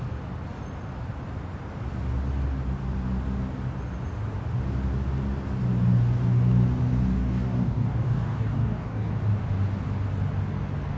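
Low rumble of motor-vehicle traffic with an engine note. It grows louder about two seconds in, is loudest around the middle, then eases off.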